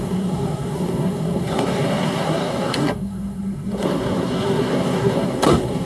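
Brother ScanNCut DX cutting machine scanning, its scanner motor running steadily as it draws the mat through, dropping out briefly about three seconds in. A single sharp click near the end.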